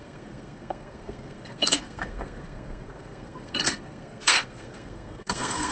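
Metal clinking a few times, like tools or metal parts being handled, then a machine abruptly starts running steadily about five and a half seconds in.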